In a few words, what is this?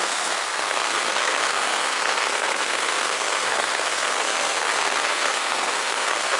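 rain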